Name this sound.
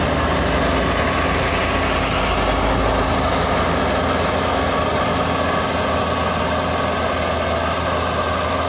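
tractor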